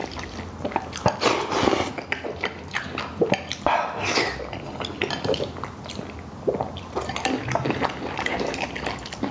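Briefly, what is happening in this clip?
Close-up eating sounds: repeated slurping and chewing from a bowl, with chopsticks clicking against the ceramic bowl.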